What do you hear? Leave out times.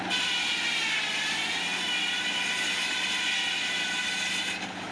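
Sawmill circular saw and its drive running with a steady hum, rising into a high whine in several stretches as the blade cuts through a log.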